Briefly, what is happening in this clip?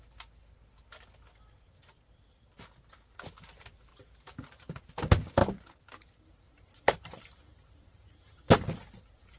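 Dry firewood sticks being broken and knocked by hand: a handful of separate sharp cracks and knocks.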